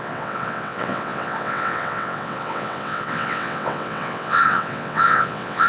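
A crow cawing four times in quick succession, harsh calls a little over half a second apart, about four seconds in, over steady background noise with faint chirps.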